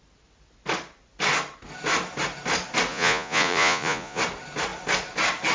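Canon MAXIFY MB2720 inkjet printer printing a page: a click about a second in, then a steady rasping rhythm of about three strokes a second as the paper feeds and the print head shuttles back and forth.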